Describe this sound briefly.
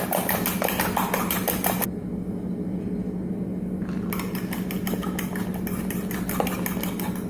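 A metal fork beating sugar, egg and melted butter in a glass bowl.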